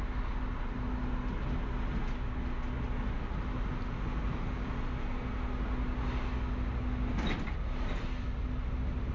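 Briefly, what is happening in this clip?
Bus engine running steadily with road noise, heard from the driver's cab.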